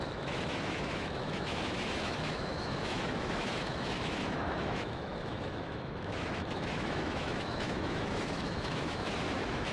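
Airflow rushing over the onboard camera's microphone of a radio-controlled foam plane in flight, rising and falling in gusts as the plane banks, with a steady high whine from its motor underneath.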